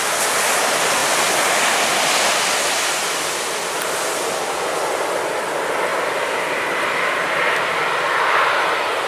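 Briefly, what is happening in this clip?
Airbus A330 airliner's jet engines on final approach and landing, a steady rushing noise with a faint whine, mixed with wind on the microphone and surf.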